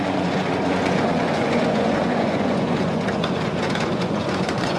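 An M981 FISTV tracked vehicle driving past. Its diesel engine runs steadily under the clatter of its steel tracks, fading away near the end.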